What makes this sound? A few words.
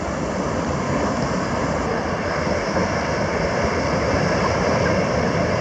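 surf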